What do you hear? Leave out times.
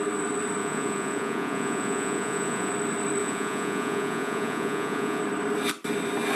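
Turin SCARA robot arm running pick-and-place cycles with a vacuum suction gripper: a steady machine hum.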